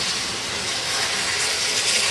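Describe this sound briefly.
GWR Castle-class steam locomotive 5029 Nunney Castle approaching and running through the station with its train.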